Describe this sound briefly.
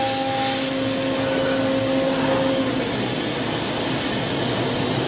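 CNC milling machine running: a steady spindle whine over a constant hiss of air and machine noise.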